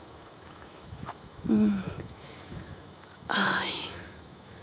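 A steady high-pitched insect chorus from the surrounding woods. A woman's voice gives two short exclamations, about one and a half and three and a half seconds in.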